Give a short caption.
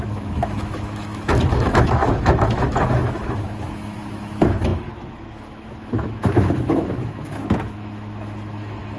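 Mack LR rear loader garbage truck engine idling steadily. Over it come repeated knocks and clattering bangs as plastic garbage carts are tipped and banged out into the rear hopper.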